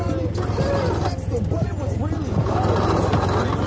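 Several people talking over one another, over a steady low hum.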